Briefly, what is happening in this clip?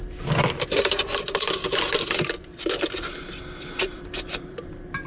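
Clicks and a stretch of clattering as a Jetboil cooking cup is handled and its lid taken off.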